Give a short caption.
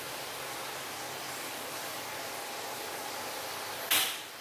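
Glass jars clink briefly as one is lifted from among the others, over a steady hiss.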